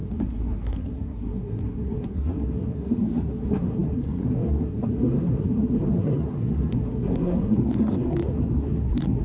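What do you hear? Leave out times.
KTX high-speed train running on the track, heard from inside the passenger cabin.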